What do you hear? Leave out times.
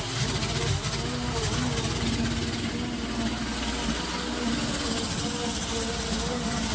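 Petrol walk-behind lawn mower engine running steadily under load as it cuts through long, thick grass, its pitch wavering slightly as the load changes.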